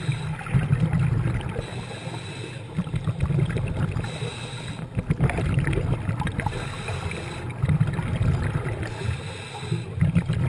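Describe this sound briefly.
Scuba diver breathing through a regulator, picked up underwater by a camera in its waterproof housing.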